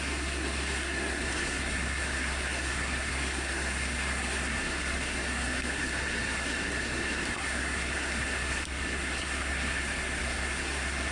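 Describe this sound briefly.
A homemade tractor's engine running steadily and driving the hydraulics of a tractor-mounted log splitter while the ram pushes a log onto the splitting wedge.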